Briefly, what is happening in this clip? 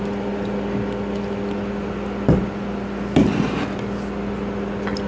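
Steady low electrical hum.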